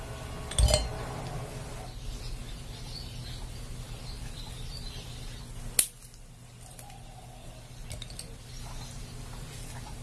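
Dried dates dropped from a bowl into a glass jug: a single thud with a glassy clink about half a second in. A second sharp click comes about five and a half seconds in, over a steady low hum.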